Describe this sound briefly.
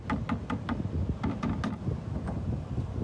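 Metal meat-tenderizer mallet pounding a piece of octopus on a plastic cutting board, tenderizing it for bait.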